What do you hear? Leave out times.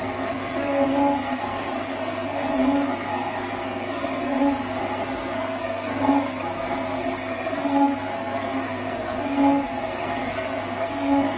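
Kearns horizontal boring and facing machine running, its facing head swinging a cutter around the stator housing's outer diameter.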